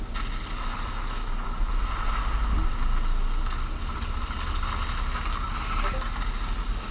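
Steady wind ambience of a bamboo forest, a low rumble under a soft airy hiss.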